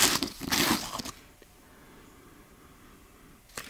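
Rustling handling noise from cosmetic products being handled close to the microphone for about a second and a half. A quiet stretch of about two seconds follows, and the handling noise starts again near the end.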